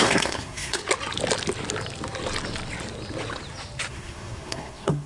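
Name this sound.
cooking pot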